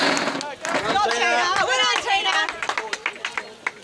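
Distant voices calling out on a field hockey pitch, followed by a quick run of sharp clicks in the last second or so.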